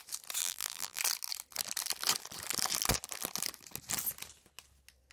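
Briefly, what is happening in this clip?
Foil wrapper of a 2002 Fleer Triple Crown baseball card pack crinkling and tearing as it is ripped open.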